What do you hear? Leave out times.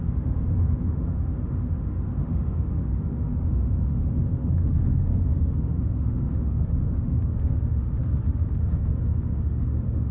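Rolls-Royce Silver Spirit driving along at a steady pace: its V8 engine and the road make a low, steady rumble.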